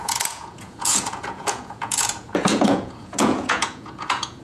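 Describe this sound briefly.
Socket ratchet clicking in quick runs as the fasteners holding the engine cover are loosened.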